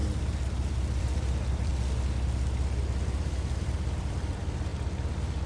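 Steady low rumble of a boat's motor running.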